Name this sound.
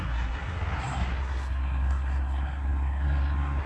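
vehicle engine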